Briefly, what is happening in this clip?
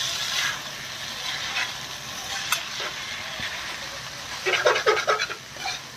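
Chicken chow mein stir-frying over a high flame: a steady sizzle.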